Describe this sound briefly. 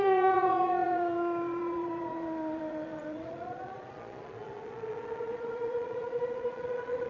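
Outdoor warning sirens sounding the attack signal, led by the nearest, an ASC T-128.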